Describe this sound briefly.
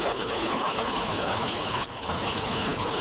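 Passenger train rolling out of a station, heard from an open carriage window.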